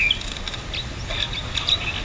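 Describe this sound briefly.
Caged red-whiskered bulbuls giving short, scattered chirping notes.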